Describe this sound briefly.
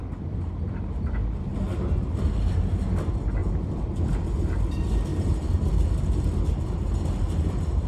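Dresden low-floor city tram rolling past on curved street track.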